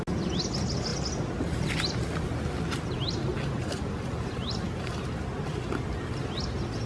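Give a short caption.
Wild birds calling.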